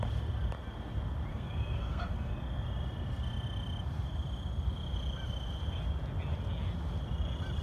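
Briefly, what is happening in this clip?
Outdoor ambience.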